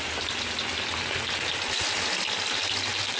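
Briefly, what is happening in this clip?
Fish pieces frying in hot oil in a metal wok, a loud steady sizzle that swells again several times as more pieces are dropped in.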